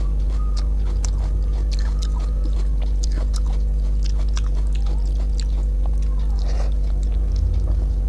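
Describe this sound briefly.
Close-up eating sounds of a rice meal eaten by hand: steady chewing and biting with sharp, wet mouth clicks scattered throughout, over a steady low hum.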